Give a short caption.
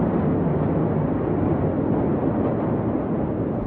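Massive ammonium nitrate explosion: a continuous loud rumble.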